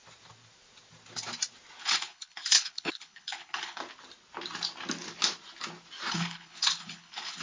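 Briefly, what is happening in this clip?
Hands taking parts off a benchtop milling machine: scattered light clicks and knocks.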